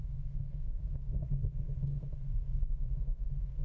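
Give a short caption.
Muffled underwater sound picked up through a submerged camera housing.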